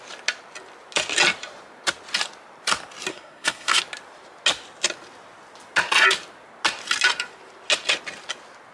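Short-handled shovel digging into rocky soil: a rapid, irregular run of sharp chops and short scrapes as the blade bites into earth and strikes stones, about two a second.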